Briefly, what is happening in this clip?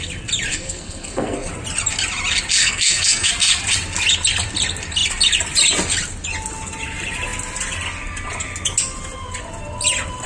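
Guinea pigs rummaging in and chewing a heap of fresh leafy greens: rustling leaves and quick crunching clicks.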